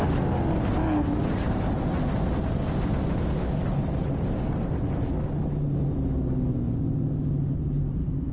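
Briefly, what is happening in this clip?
2003 Mustang SVT Cobra's supercharged 4.6-litre V8 running through long-tube headers, an off-road X-pipe and a Bassani cat-back exhaust, heard from outside the moving car.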